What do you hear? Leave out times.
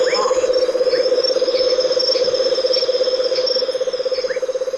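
Tropical rainforest chorus of calling insects and frogs: a steady, fast-pulsing low trill under a continuous high insect whine, with scattered short falling chirps.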